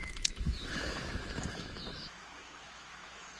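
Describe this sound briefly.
Close-up sloshing and splashing of river water with sharp clicks and knocks from handling fly line and reel.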